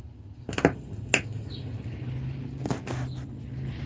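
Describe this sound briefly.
Califone 1130K record player turning with the stylus in the record's lead-in groove.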